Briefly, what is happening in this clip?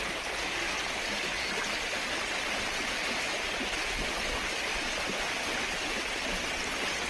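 Rain falling steadily on open lake water.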